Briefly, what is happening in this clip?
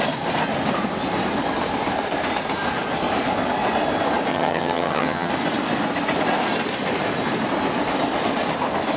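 Freight cars (autoracks and covered hoppers) rolling past close by: a loud, steady rush of steel wheels on rail with constant clattering clicks, and a faint squeal from the wheels at times.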